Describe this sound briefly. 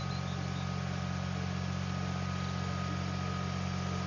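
Massey Ferguson tractor's diesel engine running steadily at a constant speed, with a steady hiss over it.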